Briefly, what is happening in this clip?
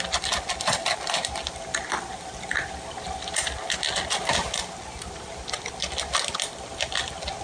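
A cat crunching dry kibble from a stainless steel bowl: an irregular run of small, sharp crunches and clicks.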